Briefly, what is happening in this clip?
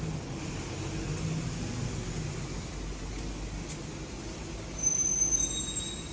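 Street traffic noise.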